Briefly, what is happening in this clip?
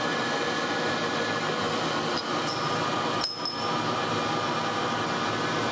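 Metal lathe running while its cutting tool turns a steel rod: a steady machine whine and rattle.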